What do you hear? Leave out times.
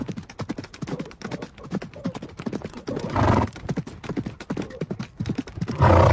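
Horses neighing several times over a steady clatter of hoofbeats.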